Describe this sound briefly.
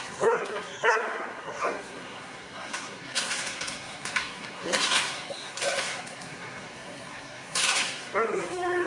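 German shepherds barking and yipping in short playful bursts, in three clusters.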